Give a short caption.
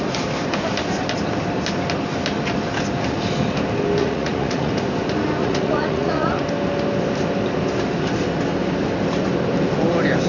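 JR Hokkaido 789 series electric train running on its terminal approach into Asahikawa, heard from inside the car.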